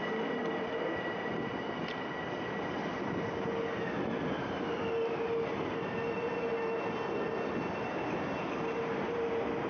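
Long Island Rail Road electric train rolling along the tracks, a steady rail rumble under high whining tones that glide downward about four seconds in.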